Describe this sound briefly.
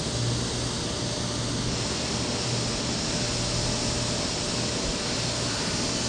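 Steady mechanical hum under a broad hiss, like running machinery or a fan.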